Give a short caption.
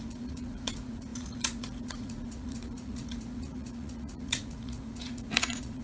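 A few light clicks and taps of Lego plastic pieces being handled.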